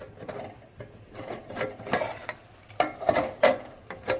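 A stainless steel lid being shifted and pressed down on a cooking pan on a gas stove: metal scraping against the pan's rim, with a run of sharper clinks in the second half.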